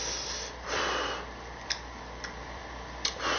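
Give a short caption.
Utensils clicking sharply against a stainless-steel bowl as jjapaguri noodles are stirred and lifted, between several loud, hissy breaths and sniffs from the eater.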